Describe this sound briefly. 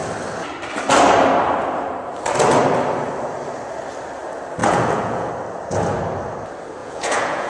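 Skateboard rolling across a hard gallery floor.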